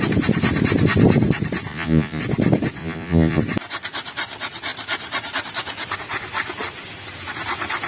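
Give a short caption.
Carrot being grated on a stainless-steel box grater.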